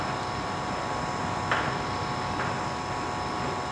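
Steady background hiss with faint steady whining tones from an old archival recording, during a pause in speech; two faint short sounds, one at the start and one under two seconds in.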